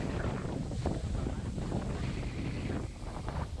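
Strong wind buffeting the microphone: a loud, gusty, low rumble.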